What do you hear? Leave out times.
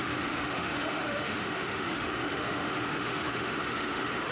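An engine running steadily.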